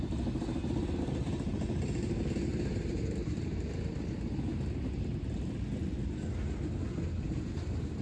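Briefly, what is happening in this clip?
Loaded coal hopper cars rolling past close by: a steady rumble and clatter of steel wheels on rail.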